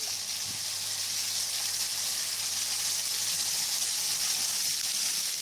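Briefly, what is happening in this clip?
Ground-level splash fountain.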